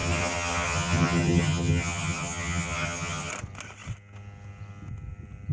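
Cordless impact wrench hammering on a lug nut of a skid steer wheel for about three and a half seconds, then stopping.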